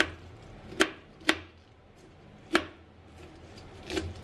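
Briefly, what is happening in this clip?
Small kitchen knife chopping crisp leafy greens on a plastic cutting board.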